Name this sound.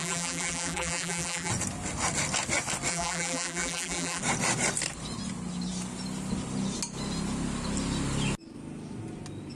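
hand saw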